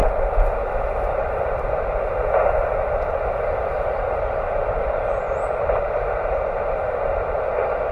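Amateur radio transceiver's speaker hissing with steady band noise on 20 metres while listening for replies to a CQ call, a narrow band of static with a low rumble underneath.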